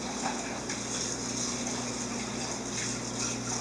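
Steady background hiss with a low, even hum underneath, and no distinct event standing out.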